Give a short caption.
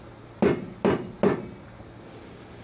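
Small parts and tools knocked against a workbench: one sharp knock.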